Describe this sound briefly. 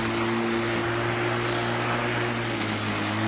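Bosch Rotak 34R corded electric rotary mower's 1300 W motor running.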